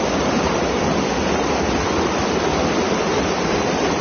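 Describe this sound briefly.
Waterfall water rushing over rocks in a steady, loud, unbroken rush.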